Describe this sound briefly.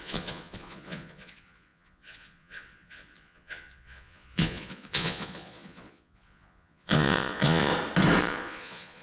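Metal tools working on a travel trailer's suspension bolt.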